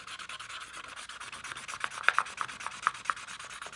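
Felt-tip Sharpie marker scribbling rapidly back and forth across a paper plate: a steady, quick scratching, with a few sharper ticks in the second half.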